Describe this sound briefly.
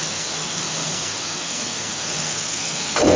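Air spray gun hissing steadily as it sprays paint.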